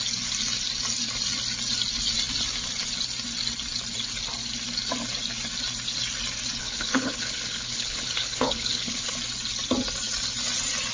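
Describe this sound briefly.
Rib steaks sizzling in hot olive oil and melting butter in a frying pan.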